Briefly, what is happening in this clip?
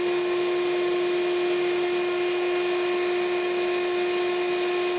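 A CNC router's spindle motor running with a steady high-pitched whine, alongside the rushing of a vacuum cleaner drawing off the dust at the cutter.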